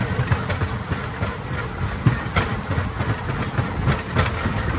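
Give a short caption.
Rail bike's steel wheels rolling fast along old railroad track: a steady rumble and rattle, with sharp clacks as the wheels cross rail joints.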